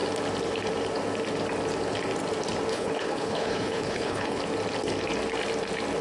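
Chicken pakoda pieces deep-frying in hot oil: a steady sizzle with scattered crackles, stirred through with a wire skimmer. One sharper click comes about four and a half seconds in.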